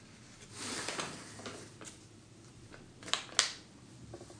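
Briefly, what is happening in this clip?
A sheet of paper rustling and crinkling as it is unfolded and handled, with a few sharp crackles.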